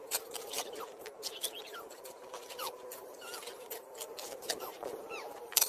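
Soil and stones scraping and clicking as a hole is dug out by hand and with a spade, in a dense run of small knocks with a sharper clack about five and a half seconds in. Short high chirps sound now and then over a faint steady hum.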